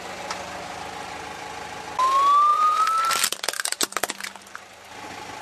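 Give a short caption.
Car tyre rolling onto plastic toys and crushing them.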